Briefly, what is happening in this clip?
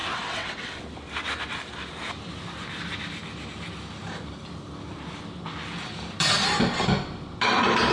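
Dishes being washed by hand: a soapy sponge rubbing over ceramic plates in a sink.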